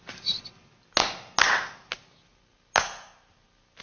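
Hand claps in a rest-clap-clap-rest-clap rhythm. There are two quick claps a little over a second in, a pause, then a single clap at about three seconds.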